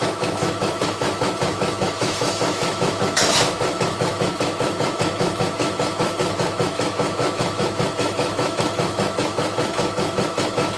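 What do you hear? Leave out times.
CNY E960 computerized embroidery machine stitching a design, the needle working in a fast, even rhythm over a steady motor hum.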